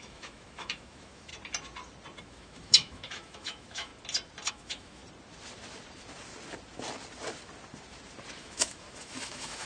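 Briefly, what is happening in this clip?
Metal clinks, knocks and scrapes as a new drilled rear brake disc is handled and fitted onto the wheel hub.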